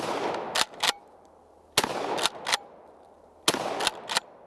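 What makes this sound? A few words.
shotgun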